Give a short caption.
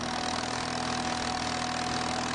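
Wisconsin Model THD gas engine running steadily under load, with a thin steady whine over it, while the conveyor's hydraulics fold the upper extension down.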